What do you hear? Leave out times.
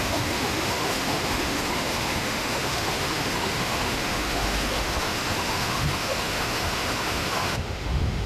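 Steady rushing of shallow water along a stony seashore, an even hiss with no distinct wave breaks.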